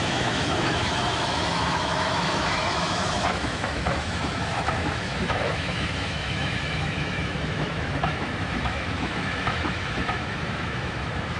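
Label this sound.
steam train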